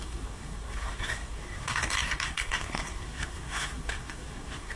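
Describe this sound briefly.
Hard plastic toy food pieces handled by hand: scattered light clicks and taps of plastic.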